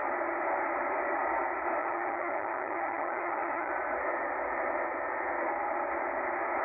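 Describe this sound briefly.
Tecsun H-501X shortwave receiver's speaker in upper sideband giving a steady band of noisy signal and static while it is tuned up through the 13.9 MHz utility band, starting on a signal described as extremely bizarre.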